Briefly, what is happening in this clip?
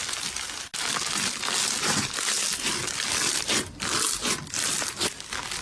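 Crunchy bead-filled slime squeezed and pressed by hand, giving quick runs of crackling pops.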